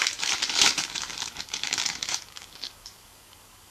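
Wrapping crinkling and rustling in the hands as a small tree ornament is unwrapped, dense for about two and a half seconds, then dying down to a few light clicks.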